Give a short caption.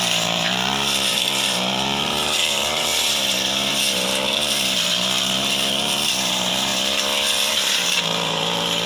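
Petrol backpack brush cutter running at high revs while cutting through dense ferns and scrub, its engine pitch dipping and recovering as the blade bites into growth.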